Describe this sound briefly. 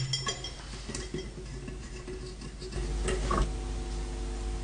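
Hand file rasping across a metal disc held between filing guides in a vise, shaping it into a screw head.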